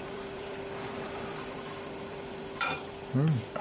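A convection microwave oven hums steadily, with a sharp clack about three seconds in and a lighter knock near the end, as a graphics card is handled at the oven.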